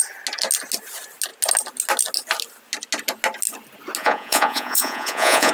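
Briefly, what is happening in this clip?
Socket ratchet clicking and metal tool clinks as the small bolts holding the Mechatronic plate to a ZF6HP28 automatic transmission's valve body are undone.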